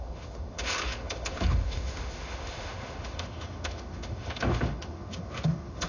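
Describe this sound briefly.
Sporadic light clicks, knocks and a brief rustle from a wooden rabbit hutch as its small metal door latch is worked by hand and the rabbit moves about inside.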